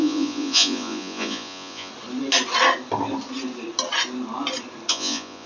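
Perforated metal spoon stirring thick masala in a metal pressure cooker, with irregular scrapes and clinks against the pot's base and sides.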